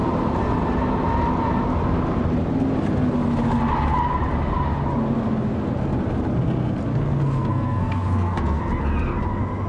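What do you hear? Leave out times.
Mazda 3 MPS's turbocharged 2.3-litre four-cylinder heard from inside the cabin under hard track driving, its revs repeatedly climbing and dropping through gear changes. High-pitched tyre squeal wavers over it through the corners.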